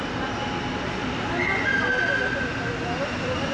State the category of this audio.
Sound effects > Vehicles